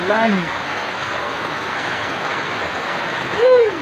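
Steady rain falling and dripping through palm fronds, with a short human voice sound just after the start and a louder rising-and-falling vocal exclamation near the end.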